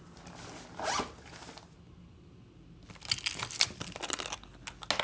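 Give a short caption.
A plastic pill bottle being handled and opened.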